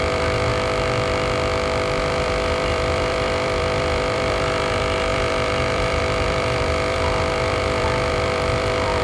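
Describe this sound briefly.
Small aquarium air pump running with a steady electric hum that does not change.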